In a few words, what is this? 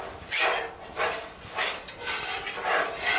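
griddle spatula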